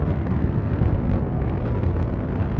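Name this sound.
wind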